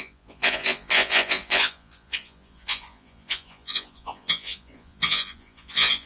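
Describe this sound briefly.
Metal chopsticks clicking and scraping against a plate while picking the flesh off a grilled hairtail's bones: scattered sharp clinks.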